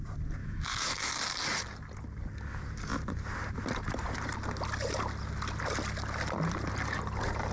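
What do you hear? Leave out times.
Handling of a fishing wader's waist bag and plastic tackle box: rustling fabric and small clicks and knocks, with water sloshing around the legs.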